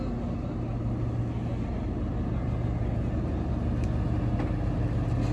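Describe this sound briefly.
A diesel locomotive passes.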